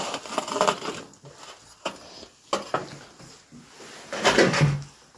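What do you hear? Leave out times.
Eating and handling sounds: pizza slices being torn apart and moved about on a metal tray.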